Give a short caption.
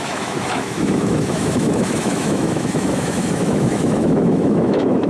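A Splashtours amphibious bus plunging down a ramp into the water and ploughing through it: a loud, steady rush of splashing water, with wind buffeting the microphone.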